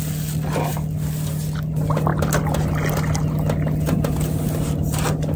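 Water splashing and dripping around a small jon boat as it is paddled, over a steady low hum, with a few light knocks about two seconds in and near the end.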